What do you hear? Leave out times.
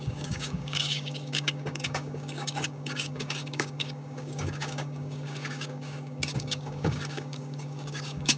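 Kitchen knife slicing and dicing ham on a plastic cutting board: irregular light taps and scrapes as the blade meets the board. A steady low hum runs underneath.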